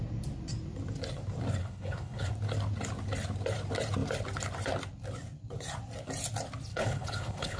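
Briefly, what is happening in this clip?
Metal spoon stirring a thick rice-paste and flour batter in a stainless steel bowl, with irregular scraping and clinking against the bowl's sides.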